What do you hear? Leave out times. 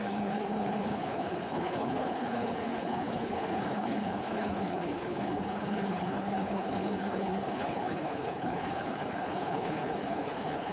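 Diesel power packs and hydraulic drive of a self-propelled modular transporter (SPMT) running steadily under load as it creeps a heavy tank along.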